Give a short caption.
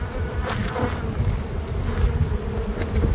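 Honeybees buzzing in a steady low drone around a hive opened for harvest; the colony is agitated and defensive.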